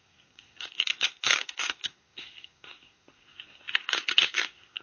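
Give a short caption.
Velcro hook-and-loop strips being peeled apart again and again.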